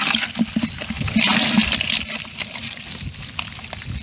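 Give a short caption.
Live small fish and crabs wriggling and flapping in a plastic bucket, wet slapping and crackling against one another in three short bursts.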